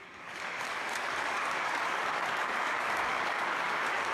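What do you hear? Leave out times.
Audience applauding: the choir's last held chord dies away.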